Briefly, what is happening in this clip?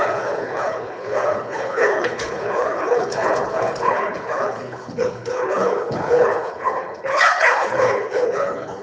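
Many shelter dogs barking, yipping and whining over one another in a continuous, echoing din.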